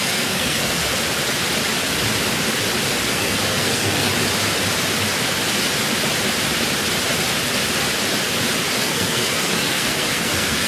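Small waterfall running steadily down a rock face: a constant, even rush of falling water, brightest in the high range, with no single splashes standing out.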